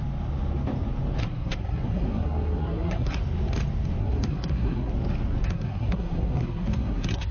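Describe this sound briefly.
1958 Ford F100 panel truck driving, a steady low engine and road rumble with frequent light rattles and jingling clicks throughout.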